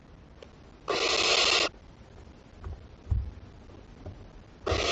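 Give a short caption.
Barn owl chicks hissing, the harsh begging call of owlets.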